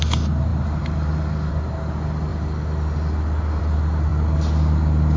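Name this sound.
mechanical hum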